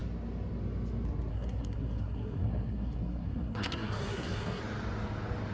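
Steady low rumble of background noise with a low hum. It changes abruptly after a click about three and a half seconds in to a steady street-traffic background.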